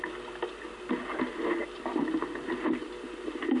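A microphone being handled and adjusted: a handful of irregular bumps and clicks, the loudest just before the end, over the steady hiss and hum of a 1948 wire recording with a dull, cut-off top.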